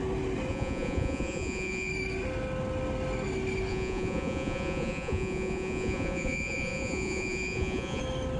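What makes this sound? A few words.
crossing alarm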